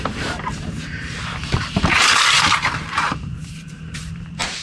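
A plastic oil drain pan dragged across a concrete floor, a scraping rush lasting about a second, followed near the end by a single sharp click.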